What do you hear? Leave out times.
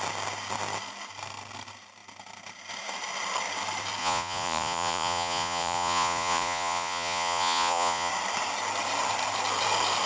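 Hornby OO gauge Class 153 model train running along its track, heard from a camera riding on board: the steady whirr of the small electric motor and wheels with a constant hum.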